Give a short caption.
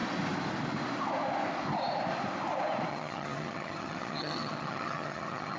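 Road traffic noise: a steady rush of passing cars and tyres on asphalt.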